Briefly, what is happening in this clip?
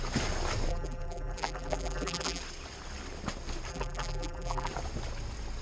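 Jeep Wrangler crawling slowly through a rocky creek bed: a steady low engine rumble, with the tyres splashing through shallow water and knocking and crunching over rocks in scattered sharp clicks.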